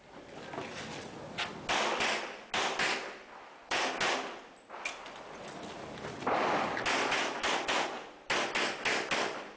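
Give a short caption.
Pistol shots fired in quick pairs and rapid strings.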